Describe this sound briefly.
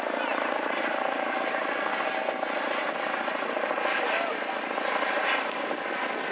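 A steady mechanical engine drone holding one pitch throughout, with shouting voices now and then.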